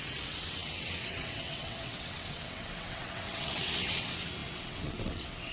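Twin-engine jet airliner on final approach with its landing gear down. Its engines make a steady rumble and hiss that grows louder as the plane comes closer, and a faint whine joins in during the second half.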